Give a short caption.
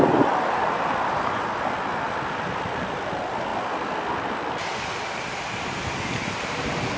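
Steady street noise of road traffic driving past.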